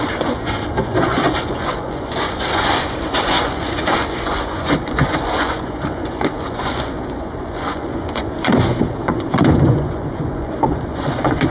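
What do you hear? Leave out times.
Irregular crackling, clicking and scraping of people moving about and handling things.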